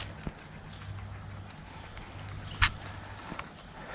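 Steady high-pitched buzz of insects in woodland, with one sharp click about two and a half seconds in and a few fainter ticks.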